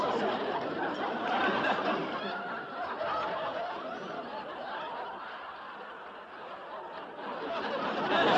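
People laughing and giggling, dying down midway and rising again near the end.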